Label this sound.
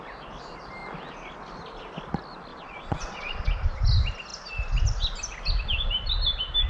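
birds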